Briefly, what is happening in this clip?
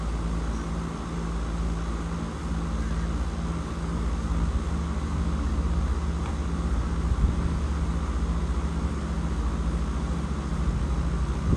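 Scattered thuds of a basketball bouncing on an outdoor court, over a steady low rumble of background noise.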